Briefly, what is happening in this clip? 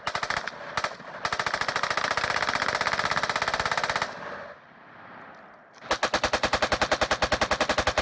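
Rifle fire in three strings.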